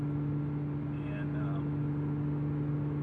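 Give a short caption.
Porsche Cayman S engine droning at a steady highway cruise, heard from inside the cabin over tyre and road noise.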